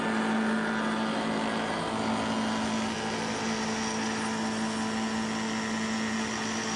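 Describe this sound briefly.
Small belt-driven table spindle moulder running steadily with a constant hum, its cutter shaping an oak workpiece that is guided by a plywood template against a guide ring.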